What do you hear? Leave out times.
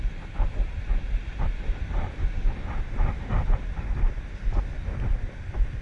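Wind buffeting the microphone of a walking GoPro, a low gusting rumble.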